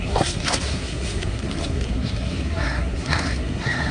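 Harsh, caw-like bird calls, three in the last second and a half, over a steady low outdoor rumble, with two brief sharp sounds under a second in.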